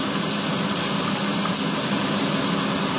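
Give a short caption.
Diced potatoes frying in oil in a skillet.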